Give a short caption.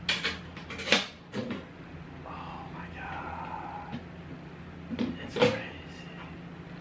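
Metal toolbox being unlatched and opened.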